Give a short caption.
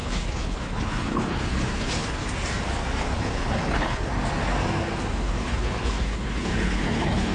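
A road vehicle being driven, with a steady low engine and road rumble.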